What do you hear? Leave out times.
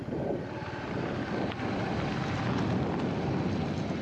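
Small Honda motorcycle engine running at low speed, with wind buffeting the microphone.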